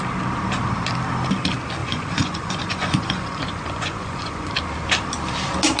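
Wooden spoon and chopsticks clicking and scraping against a ceramic bowl and plate while eating, in many small irregular taps over a steady low hum. Two sharper clinks come about five and a half seconds in.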